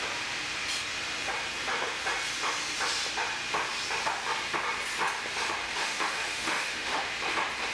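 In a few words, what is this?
knife cutting leather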